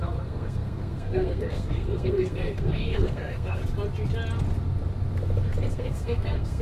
neoscenes: bus ride into Manhattan
NJ, USA, 9 December 2007